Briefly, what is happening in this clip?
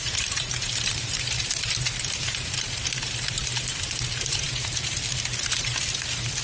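Falling snow pattering: a dense, steady crackle of tiny ticks, with a faint low hum beneath.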